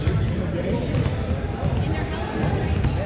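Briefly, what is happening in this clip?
Several basketballs bouncing on a hardwood gym floor during shoot-around, with voices echoing in the hall.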